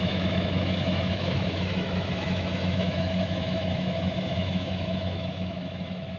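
Kubota rice combine harvester's diesel engine running steadily while it cuts rice, a constant drone with a machinery rush over it, fading toward the end.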